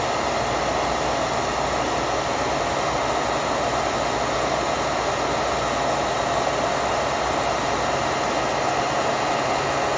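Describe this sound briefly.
Handheld heat tool blowing hot air, a steady whirring rush of air that runs unbroken, used to melt and blend colored pencil on canvas.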